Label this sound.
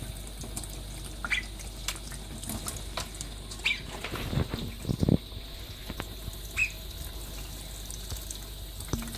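budgie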